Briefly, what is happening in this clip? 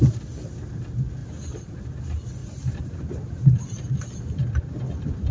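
Car driving on a rough dirt track: a steady low engine and road drone.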